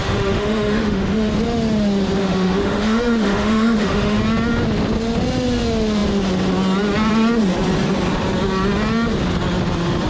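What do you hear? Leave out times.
125cc two-stroke KZ shifter kart engine at racing speed, heard from the driver's seat, its pitch repeatedly climbing and dropping as the kart accelerates and slows through the corners.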